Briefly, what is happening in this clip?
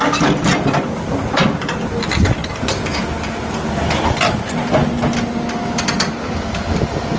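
Volvo crawler excavator's diesel engine running steadily under load while its steel bucket scrapes and knocks against a granite block.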